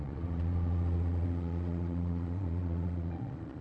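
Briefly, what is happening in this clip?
Cummins ISC inline-six diesel engine and ZF Ecomat automatic transmission of a 1999 NovaBus RTS transit bus, heard from inside the bus while driving. The engine note rises and falls repeatedly as the bus accelerates, shifts and slows, with a faint whine above it.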